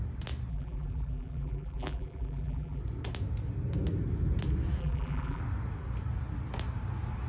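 A thin welding rod, fed from a car battery through jumper cables, tapped and scratched against a steel plate, giving about eight sharp irregular ticks over a low steady rumble. No arc lights: the battery will not strike and hold a weld, even with the polarity reversed.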